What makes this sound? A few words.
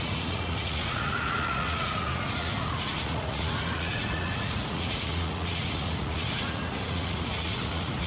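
insects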